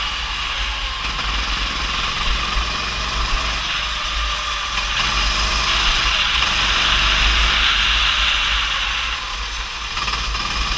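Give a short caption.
Go-kart engine running as the kart laps, its pitch rising and falling with the throttle through the corners, over a broad hiss that swells and fades and a heavy low rumble of wind buffeting the onboard camera's microphone.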